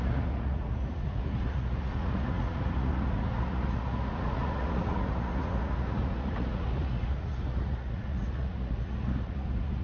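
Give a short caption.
Steady road and traffic noise of a car driving along a city street: engine and tyre rumble.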